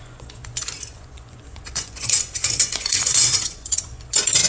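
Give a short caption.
A spatula stirring a pot of chunky stew, scraping and clinking against the pot in two rapid bouts.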